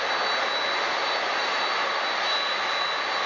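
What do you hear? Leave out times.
Jet airliner engines running steadily: a constant loud rush with a steady high whine on top, neither rising nor fading.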